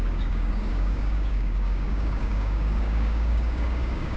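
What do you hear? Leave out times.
Cabin noise of a moving bus: its Hyundai diesel engine's steady low rumble under road noise, with scattered small clicks and rattles from the body.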